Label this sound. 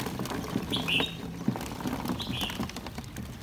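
bird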